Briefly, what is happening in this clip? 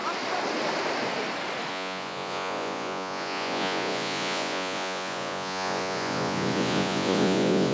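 Sea surf.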